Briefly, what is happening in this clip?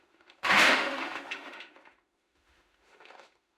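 Sharkara varatti, hard jaggery-coated fried plantain pieces, scraped and scooped with a steel bowl from a large pan.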